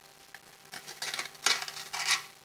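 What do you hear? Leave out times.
A kitchen utensil clinking and scraping against a pot or dish in short scattered clatters as cooked ramen noodles are scooped into taco shells. A faint steady hum runs underneath.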